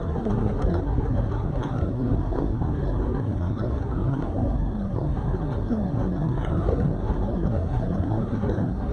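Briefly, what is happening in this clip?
Steady low rumbling noise with no speech, and a few faint clicks.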